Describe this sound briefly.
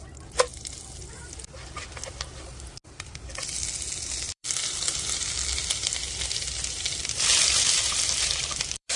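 Oil sizzling in a cooking pot.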